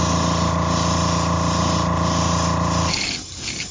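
Airbrush spraying paint onto a lure blank: a steady hiss of air with a steady machine hum underneath, both cutting off about three seconds in.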